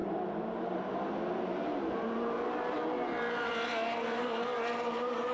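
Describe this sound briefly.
Ferrari 360 Challenge race cars' V8 engines running at speed, several heard at once with steady, slightly wavering notes.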